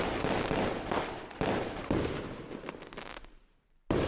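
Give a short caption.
Fireworks display: a rapid, overlapping run of bangs and crackling from shells and comets bursting. The sound breaks off abruptly into silence a few times before picking up again.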